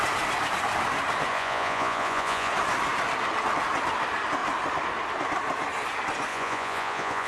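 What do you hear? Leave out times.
Express train passing at speed behind a WDM3A diesel locomotive.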